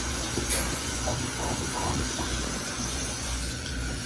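A French bulldog eating from its bowl of kibble mixed with wet food, with a few soft chewing and smacking sounds in the first half, over a steady hiss.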